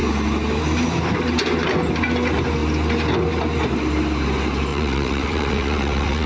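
Kobelco hydraulic excavator's diesel engine running steadily under load while the bucket dumps and swings, with a brief clatter of soil and rocks dropping into the steel dump-truck bed about two seconds in.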